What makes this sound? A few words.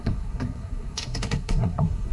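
torque wrench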